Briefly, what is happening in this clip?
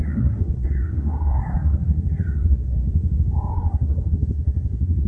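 A low, steady engine rumble with a fast, even pulse, and birds calling over it.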